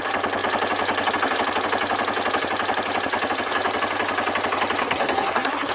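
A quad bike's (ATV's) engine idling at a standstill, heard close up from the handlebars, with a steady, rapid, even chugging.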